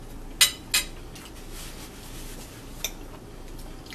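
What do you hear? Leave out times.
Metal forks clinking and scraping on plates.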